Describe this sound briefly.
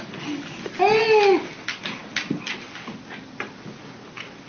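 Baby babbling.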